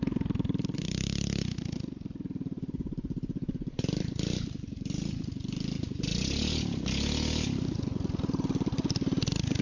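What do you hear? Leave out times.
Mini bike with a Harbor Freight Predator single-cylinder engine and torque converter being ridden, the engine note rising and falling with throttle and swelling and fading as the bike circles nearer and farther away.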